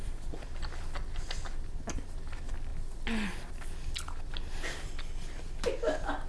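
Close-miked chewing and biting of juicy watermelon, with wet smacking and many small mouth clicks throughout.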